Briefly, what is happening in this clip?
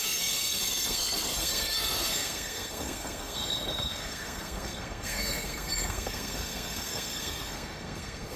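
Freight train hopper cars rolling past with their steel wheels squealing against the rails.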